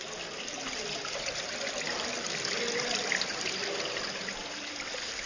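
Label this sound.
stream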